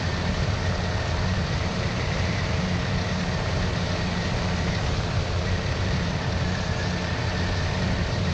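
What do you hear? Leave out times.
Flex-wing microlight trike in cruise: its pusher engine and propeller drone steadily at a constant pitch, with a rush of wind across the wing-mounted microphone.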